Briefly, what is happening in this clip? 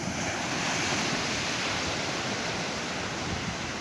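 Ocean surf breaking and washing up a sandy beach in repeated surges.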